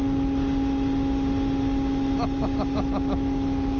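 Arctic Cat Catalyst 600 two-stroke snowmobile engine running hard at a steady high speed, its pitch held level as the sled keeps pulling, with a low rush of wind and track noise beneath.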